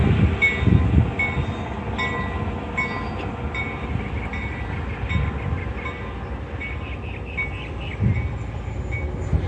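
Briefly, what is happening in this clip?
COASTER bi-level commuter train passing close by.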